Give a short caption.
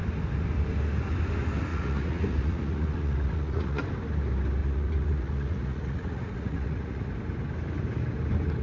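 Excavator and small dump truck engines running.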